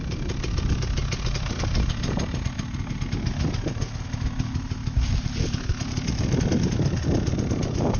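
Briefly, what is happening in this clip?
Off-road motorcycle (dirt bike) engine running hard and close as the bike climbs a steep, slippery hill.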